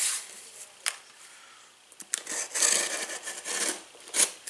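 Utility knife blade scraping and slicing through the tape on a cardboard shipping box: a rasping scratch lasting over a second in the middle, with a few sharp clicks as the box and knife are handled.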